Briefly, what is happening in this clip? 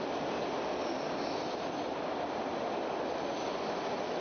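SEPTA Market–Frankford Line subway train running past an underground platform: the rumble of wheels and cars.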